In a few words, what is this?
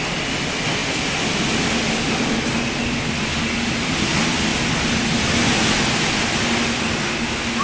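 storm wind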